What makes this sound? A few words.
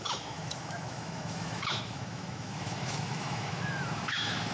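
animal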